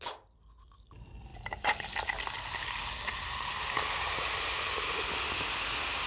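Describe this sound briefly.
A can of carbonated soda is opened with a couple of sharp clicks.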